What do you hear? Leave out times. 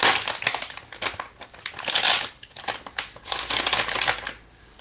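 Soft plastic pack of baby wet wipes crinkling as it is handled, with irregular sharp clicks as its round lid is opened and a wipe is pulled out.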